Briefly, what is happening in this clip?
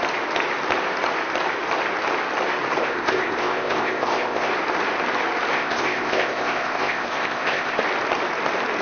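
A large audience applauding at length in a parliament chamber, a dense sustained clapping.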